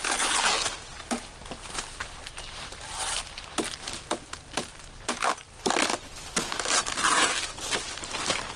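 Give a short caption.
A blade chopping at coconut in a quick, irregular run of sharp strikes.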